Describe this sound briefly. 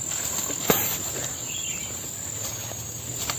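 Insects chirring in a steady high drone.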